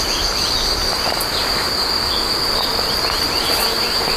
達保農場, 達仁鄉台東縣 - early morning
early morning, Bird cry, Stream sound
Taitung County, Taiwan